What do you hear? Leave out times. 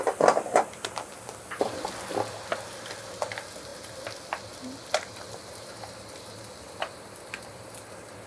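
Food sizzling in a frying pan as steamed rice is spooned into it from a foil tray.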